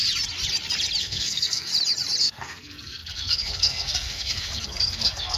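A colony of weaver birds chattering at their hanging nests: a dense chorus of many overlapping short, high chirps, with a brief dip a little before the middle.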